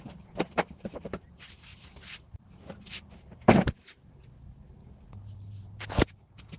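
Taps, light scrapes and rustling from handling a black plastic wheelbarrow tub laced with zip ties, with two sharper knocks about three and a half and six seconds in.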